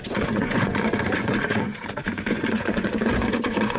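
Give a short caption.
A bonita (little tunny) beating its tail rapidly against the inside of a plastic bucket.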